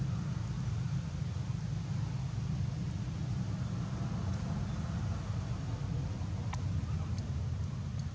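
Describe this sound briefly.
Steady outdoor background noise: a heavy low rumble under an even hiss.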